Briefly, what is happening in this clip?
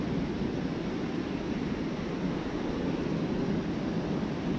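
Ocean surf washing on a beach.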